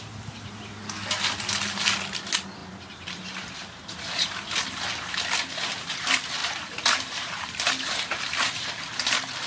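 Razor clams being washed by hand in an aluminium basin of water: water sloshing and splashing, with irregular sharp clicks of the shells knocking together, starting about half a second in and running at a few a second.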